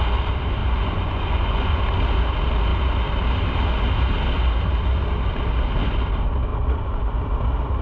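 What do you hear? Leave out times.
Motorcycle under way: engine and road noise in a continuous low rumble.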